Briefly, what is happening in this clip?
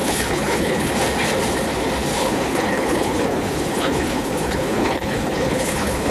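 CPTM Series 4400 electric multiple unit running, with a steady motor hum over the rumble and clatter of its wheels on the rails.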